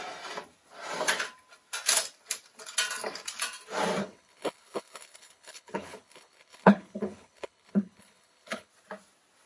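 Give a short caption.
Lycoming O-360 crankshaft being handled in its aluminium crankcase half.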